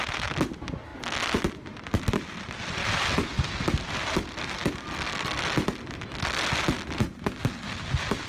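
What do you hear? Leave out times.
Public fireworks display.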